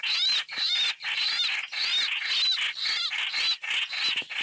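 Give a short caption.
Red-whiskered bulbuls fighting: a loud, unbroken chatter of rapid, harsh, overlapping calls.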